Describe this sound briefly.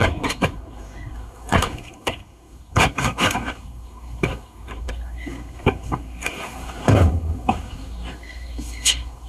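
Thin light-gauge tin casing of a hot water cylinder being pried open along a freshly cut seam with a hand tool: irregular knocks, clicks and scrapes of the sheet metal.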